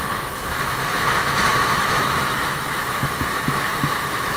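Motorbike riding: steady engine hum and road noise, with a handful of dull low thumps in the second half.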